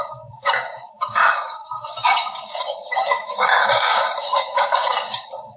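Small cardboard box being opened by hand: irregular scraping and rubbing of the cardboard, with small clicks and taps as the end flap and inner tray are worked loose.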